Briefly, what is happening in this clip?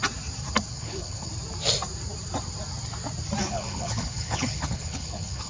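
Steady high-pitched insect drone with scattered short animal calls over it.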